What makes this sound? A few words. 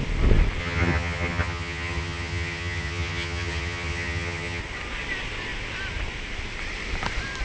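bird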